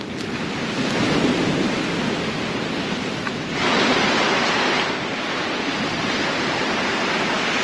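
Ocean waves washing onto the shore in a steady noisy wash, swelling louder about a second in and again about four seconds in.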